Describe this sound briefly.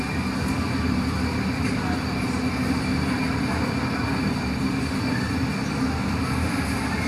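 Steady low roar of a glassblowing studio's gas-fired glory hole and furnaces, even and unchanging.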